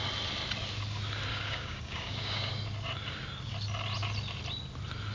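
Ground cherry leaves and stems rustling as a hand moves through the plants, with faint irregular taps and scrapes over a steady low hum.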